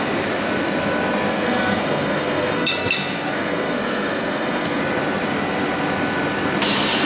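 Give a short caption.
160 kW medium-frequency induction forging furnace running under load while heating a steel bar: a steady hum and hiss with a few steady tones, growing slightly louder.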